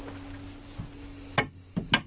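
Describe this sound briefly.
Hammer knocking an oak sister timber into place against a boat's bilge stringer.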